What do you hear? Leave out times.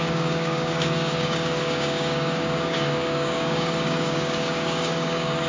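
Small computer-controlled benchtop milling machine running as it mills a slingshot frame, a steady machine whir.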